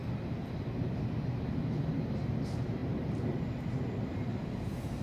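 Steady low rumble of Manhattan city ambience, with a couple of faint high ticks.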